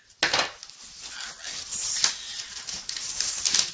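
Cardboard and paper packaging being torn open and handled: a sudden rip about half a second in, then continuous rustling and crackling with a few sharp snaps.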